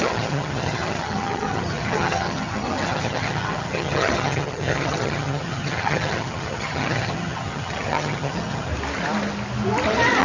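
A steady low hum with an uneven pulse, with faint distant voices over it.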